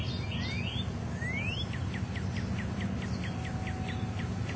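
A songbird singing: two rising whistled notes, then a quick run of about a dozen short falling notes, roughly four a second, over a steady low background rumble.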